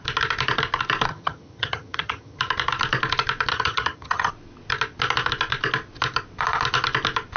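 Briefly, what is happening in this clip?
Fast, continuous typing on a Massdrop Ctrl High-Profile mechanical keyboard with Holy Panda tactile switches lubed with Krytox 205g0 and GMK doubleshot ABS keycaps. The board sits directly on a hard desk with no desk mat. Dense run of keystrokes with a few brief pauses.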